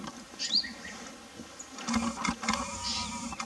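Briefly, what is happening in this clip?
Grey bushchat singing.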